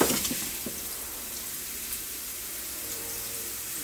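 Chopped onion frying in a nonstick pan, a steady soft sizzle. A few knocks of stirring in the first second.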